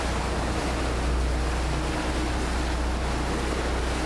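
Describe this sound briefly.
Water rushing and splashing along the hull of a moving boat, a steady noise over a low rumble, with wind on the microphone.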